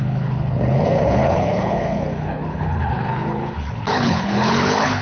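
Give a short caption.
Pickup truck engine revving hard, its pitch rising and falling over and over as the truck does donuts, with the rear tires spinning and sliding on asphalt.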